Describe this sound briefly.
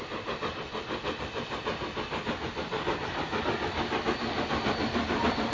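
Lambton tank no.29, an 0-6-2 steam tank locomotive, working a train past at close range, with clicks from the wheels on the track.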